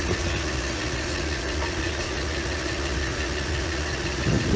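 Party boat's engine idling: a steady low rumble with a constant hum over it.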